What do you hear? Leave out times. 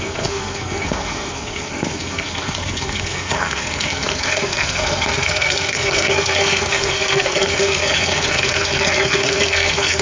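Water pouring steadily from a pipe spout into a stone shrine purification basin (temizu basin) and splashing over its rim.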